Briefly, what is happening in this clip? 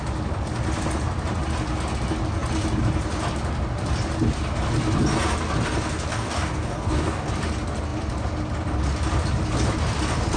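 Interior sound of a New Flyer XD60 articulated bus underway: a steady low rumble of drivetrain and road noise.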